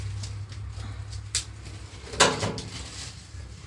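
Dry twigs and thin branches being snapped and handled as kindling for a wood stove: two or three sharp cracks, the loudest about two and a half seconds in, over light rustling of sticks.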